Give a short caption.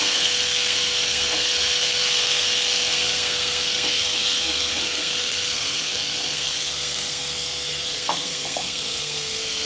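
Diced paneer, capsicum and onion sizzling as they are stir-fried in butter in a nonstick pan, with a wooden spatula scraping and turning the pieces. The sizzle is a steady hiss throughout.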